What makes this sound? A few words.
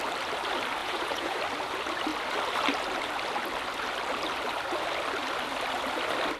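stream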